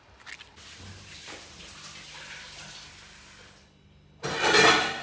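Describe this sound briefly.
Water running from a kitchen tap into a sink while dishes are washed.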